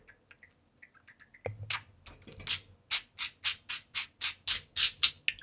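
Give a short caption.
Budgies chattering and warbling in spells.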